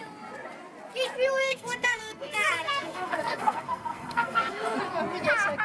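Children's voices calling out and chattering during a playground game, several high-pitched voices overlapping, with louder shouts about a second in and again near the end.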